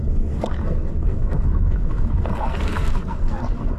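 Water sloshing and lapping around a stand-up paddleboard as it is paddled across a calm lake, with a brief splashy rush about three seconds in, over a steady low rumble.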